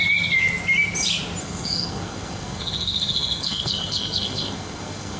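A small songbird singing faintly. It gives a fast trill with a held whistled note, then after a pause another trill that runs into about five quick down-slurred notes.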